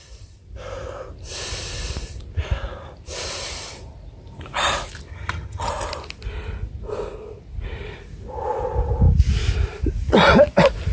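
Heavy breathing of a cyclist out of breath from a hill climb: several long, hissy breaths close to the microphone, with a louder short vocal sound near the end.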